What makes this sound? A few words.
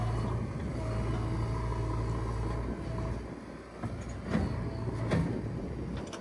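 backhoe loader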